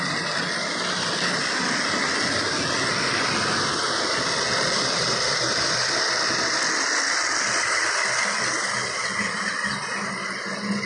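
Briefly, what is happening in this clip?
H0-scale model armoured train, hauled by a BR55 steam locomotive model, running along the layout track: a steady electric-motor whine with the wheels rattling on the rails.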